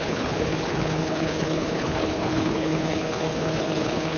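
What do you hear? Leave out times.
Motor and spinning propeller of an RC model airplane, heard from a camera mounted on the plane: a steady hum made of a few even tones over a rush of airflow noise.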